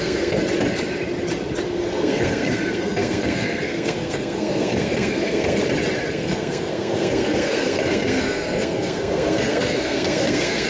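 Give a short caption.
Passenger carriages of a departing intercity train rolling past, their wheels clicking over rail joints in quick pairs and groups over a steady rumble.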